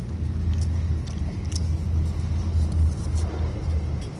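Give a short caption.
Shinkansen bullet train running at speed, heard from inside the passenger cabin: a steady low rumble, with a few faint clicks.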